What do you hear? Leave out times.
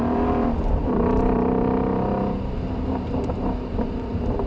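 A 2019 Shelby GT350's 5.2-litre flat-plane-crank V8 running as the car is driven hard, its pitch rising and falling through gear changes.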